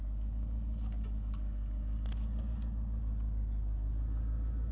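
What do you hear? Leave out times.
Full-size Ford Bronco's engine running at low revs as the truck crawls slowly along a muddy trail: a steady low drone that grows gradually louder as it approaches.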